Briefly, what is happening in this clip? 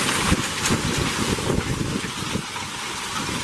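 Hail mixed with heavy rain pelting down: a dense, constant patter of countless small impacts, swelling and easing in loudness as the storm gusts.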